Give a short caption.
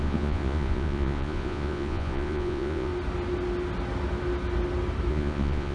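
Cabin running noise of a JR West 113 series electric train: a steady low rumble of wheels on rail.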